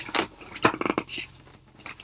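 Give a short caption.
Pages of a spiral-bound quilt pattern book being leafed through and handled.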